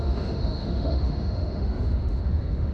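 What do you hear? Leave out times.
Electric street tram rolling past on its rails.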